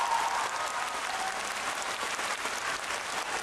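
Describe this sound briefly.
Large concert audience applauding steadily.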